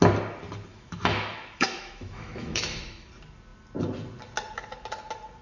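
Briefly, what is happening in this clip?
Grinder parts, steel bodies and their caps, being handled and set down on a wooden table: a run of irregular knocks and clicks with short scraping sounds between them.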